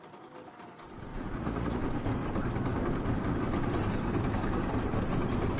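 Motorboat engine running. It comes in about a second in, rising to a loud, steady rumble.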